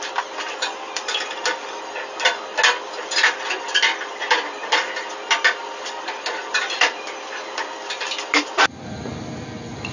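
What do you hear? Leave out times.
Irregular metallic clinks, taps and knocks as the copper pipework and sheet-metal parts of an air-conditioner outdoor unit are handled and taken apart.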